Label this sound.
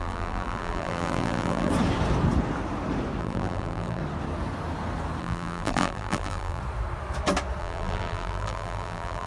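traffic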